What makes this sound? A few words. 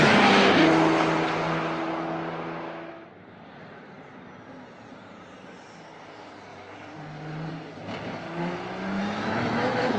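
race car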